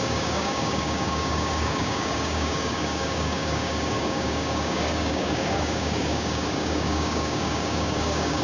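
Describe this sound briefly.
Steady mechanical air noise, like running ventilation fans, with a few faint steady tones held over it.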